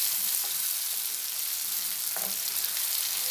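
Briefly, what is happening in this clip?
Chopped tomatoes frying in hot oil with onions and green chillies in a non-stick wok: a steady sizzle that swells and eases as a wooden spoon stirs and scrapes the pan. The tomatoes are cooking down until soft.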